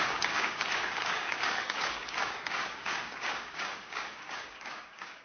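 Audience applauding, the clapping settling into an even beat of roughly three claps a second and fading out near the end.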